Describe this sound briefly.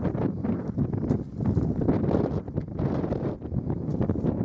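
Strong, gusty wind buffeting the camera's microphone. It makes a continuous low rumble that keeps swelling and dropping.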